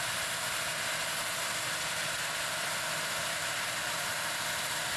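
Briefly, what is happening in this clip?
New Holland T7.290 tractor's six-cylinder diesel running steadily under load while pulling a Horsch Serto 12 SC seed drill, with a steady hiss over the engine.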